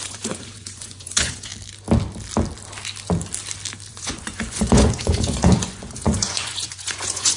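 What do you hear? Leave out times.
Hands squeezing and kneading a large lump of thick, glossy slime: sticky crackling and clicking as it stretches and folds, with several louder wet squelches now and then.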